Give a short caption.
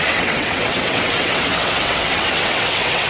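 OO gauge model trains running round a layout.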